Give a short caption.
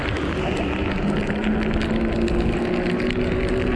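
Wind and road noise of a Super73 RX electric bike riding through rain, rushing over the camera microphone.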